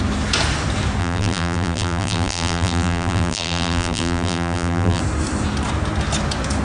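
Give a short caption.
Scattered small clicks and taps of pliers and stiff copper earth wires being handled and pushed into a plastic push-in earth terminal block.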